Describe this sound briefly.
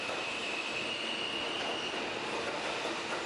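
An R160A subway train idles at the platform with a steady electrical hum.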